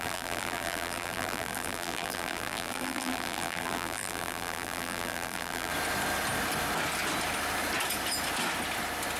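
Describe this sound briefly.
Komatsu 931.1 wheeled forest harvester's diesel engine running steadily under load as the machine crawls up onto a low-loader trailer, with a steady whine over the engine and a few light clanks.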